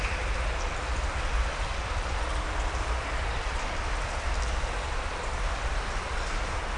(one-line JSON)
{"title": "Vilvoorde, Belgium - Underground river", "date": "2017-12-10 07:45:00", "description": "Sound of the very dirty underground river called Senne, or Zenne in dutch. It's a large underground tunnel where a crappy river is flowing below the city.", "latitude": "50.93", "longitude": "4.42", "altitude": "12", "timezone": "Europe/Brussels"}